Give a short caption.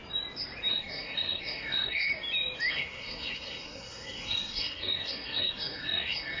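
Birds chirping.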